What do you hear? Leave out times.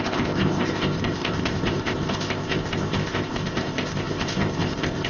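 An 80-year-old Wade 8A manual lathe running with its spindle turning: a steady hum of the motor and drive with many small, uneven ticks.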